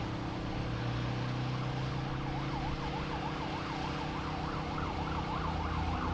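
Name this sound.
siren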